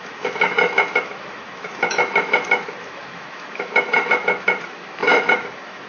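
Fingers patting a ball of soft vada dough flat on an oiled plastic sheet over a stone board: about five short bursts of quick pats, each pat with a light clinking ring.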